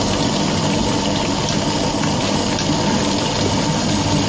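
Large stainless-steel pot of salted water heating on the hob with a whole cabbage in it: a steady low rumble and hiss of water coming up to the boil, with a few faint ticks.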